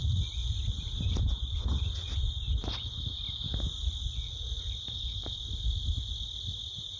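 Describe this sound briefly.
Steady, high-pitched chorus of insects trilling without a break.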